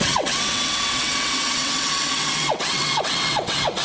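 Pneumatic air ratchet running a rear brake caliper carrier bolt in: one long steady burst of whine and air hiss for about two and a half seconds, then about six short blips as the bolt snugs tight, the motor's whine dropping in pitch each time the trigger is released.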